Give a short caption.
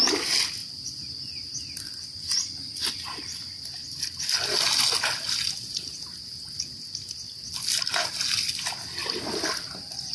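Pond water splashing and dripping as a gill net is hauled by hand out of the water into a wooden boat. The splashing comes in several bursts.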